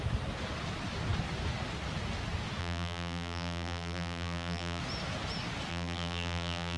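Steady outdoor wind and ambient noise, with a few faint, short high chirps from a small animal or bird in the middle.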